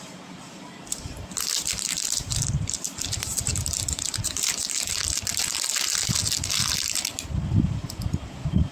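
A thin clear plastic packet being handled by hand, crinkling and crackling densely for about six seconds from roughly one and a half seconds in, with low bumps of handling underneath.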